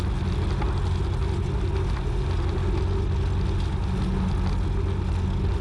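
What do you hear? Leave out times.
YuMZ-6 tractor's four-cylinder diesel engine running steadily with a deep, even rumble, working in the field while pulling a hay rake set up as a tedder.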